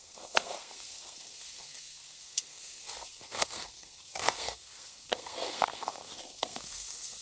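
Kitchen knife cutting an onion and a bun, its blade clicking sharply against a plastic camp plate a handful of times, over a low steady hiss.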